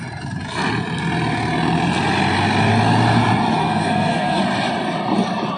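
Swaraj 843 XM tractor's diesel engine running as it pulls a trailer loaded with soil, growing louder as it comes closer.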